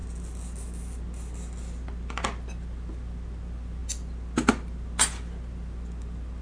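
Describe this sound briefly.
Stained glass being cut by hand, faint.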